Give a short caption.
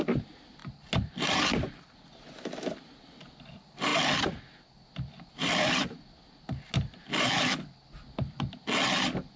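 Stihl 2-in-1 chainsaw sharpener hand-filing the dull low-kickback chain of a Stihl MS170.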